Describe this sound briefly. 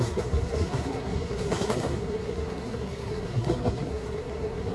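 A Kawasaki R211A New York City subway car running at steady speed, with the steady hum of its Alstom OptONIX IGBT-VVVF traction drive. Over the hum the wheels clack over rail joints.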